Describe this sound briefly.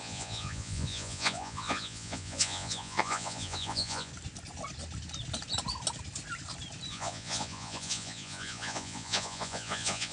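A flock of chickens feeding: many short clucks and high calls throughout, with scattered sharp clicks as the birds peck at the feed.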